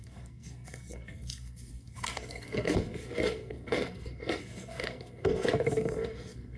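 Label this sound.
chalk crunching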